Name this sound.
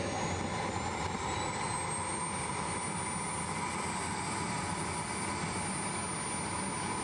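jet turbine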